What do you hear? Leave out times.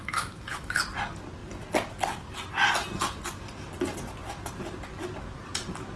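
Close-up crunching and chewing of raw garlic cloves, in irregular bites.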